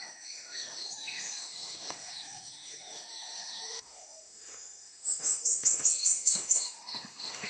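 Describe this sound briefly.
A chorus of insects, a shrill rapidly pulsing band high in pitch, with scattered bird chirps lower down.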